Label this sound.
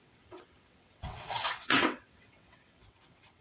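marker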